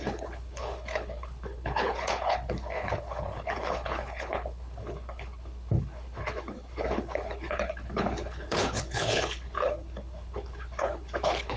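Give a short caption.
Small cardboard box being picked at and torn open by hand: irregular scratching, tearing and crinkling of cardboard.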